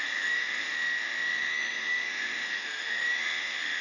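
Small Hirobo coaxial-rotor RC helicopter hovering: a steady high-pitched whine from its electric motors with the whir of the twin rotors, holding level with only slight wavers in pitch.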